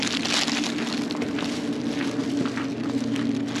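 Footsteps crunching on gravel, about two steps a second, over a steady low hum.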